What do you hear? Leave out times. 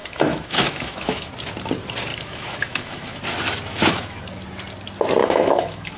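A metal slotted spoon knocking and scraping against an iron kadhai as egg pakoras fry, over a low steady background. There are a few sharp clinks.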